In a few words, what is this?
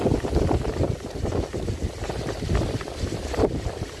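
wind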